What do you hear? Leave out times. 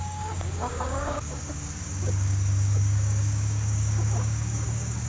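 Chickens clucking in short rising and falling calls.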